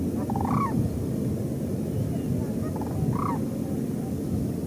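Sandhill cranes giving faint rolling, rattling calls, three of them spread across a few seconds, over a steady low rumble.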